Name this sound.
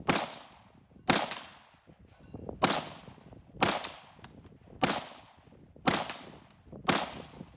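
rifle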